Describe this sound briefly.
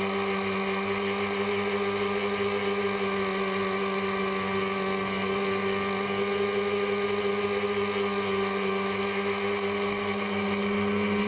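Tricopter's three brushless motors and propellers whining steadily in flight, heard through the onboard camera.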